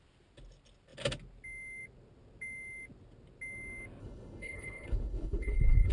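A Honda Accord's warning chime beeping steadily about once a second inside the cabin, after a knock at the start and another about half a second in. Near the end a low engine rumble rises as the car starts.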